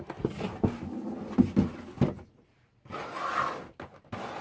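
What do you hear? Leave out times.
Rustling, clicking and knocking of a cardboard box, plastic packaging tray and paper manual being handled during unpacking, in irregular bursts with quiet pauses between them.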